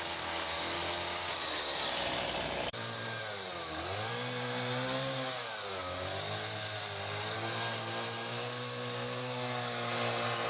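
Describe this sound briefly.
A petrol chainsaw runs and cuts into a standing tree trunk during carving. Its engine pitch keeps rising and falling as the throttle and load change.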